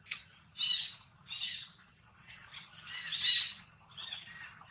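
A string of about six short, high-pitched animal calls, each rising and falling in pitch, the loudest about three and a half seconds in.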